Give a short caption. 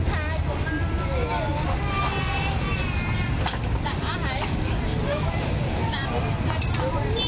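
Steady low rumble of road traffic and engines.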